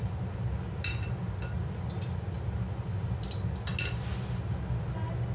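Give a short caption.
Metal fork and spoon clinking against a ceramic plate while eating, about half a dozen light, ringing clinks scattered through, over a low steady hum.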